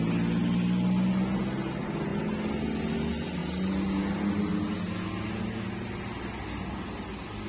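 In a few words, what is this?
forklift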